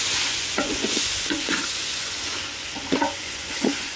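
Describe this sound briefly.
Dried fish frying with onions and tomatoes in a metal pot over a wood fire, sizzling steadily, with a steel ladle scraping and clicking against the pot as the mixture is stirred.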